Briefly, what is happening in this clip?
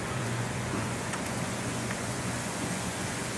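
Steady outdoor background hiss, even and unchanging, with a faint low hum underneath and a few faint ticks.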